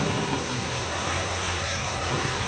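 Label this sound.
tractor engine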